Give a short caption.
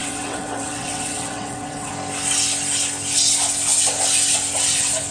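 Self-service car wash machine's high-pressure pump running with a steady hum while the spray gun jets water onto a van's body.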